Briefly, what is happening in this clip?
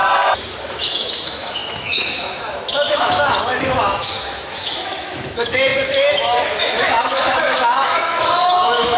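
Basketball game in a large indoor hall: the ball bouncing on the wooden court among shouting voices.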